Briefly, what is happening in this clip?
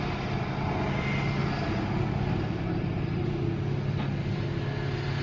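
Palesse KVK-800 self-propelled forage harvester and a Belarus tractor running together while harvesting grass, a steady engine drone of several tones.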